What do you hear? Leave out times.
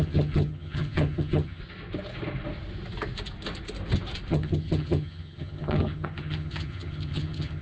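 A paintbrush banging down onto fibreglass cloth, stippling it into place.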